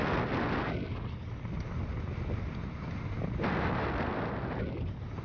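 Wind buffeting the microphone along with the rumble and rattle of a mountain bike rolling over dry, rocky dirt trail, the rougher clatter coming and going as the ground changes.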